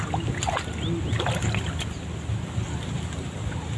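A hooked fish splashing at the surface of shallow water as it is pulled in on a pole line: a few sharp splashes in the first second, then softer water sounds.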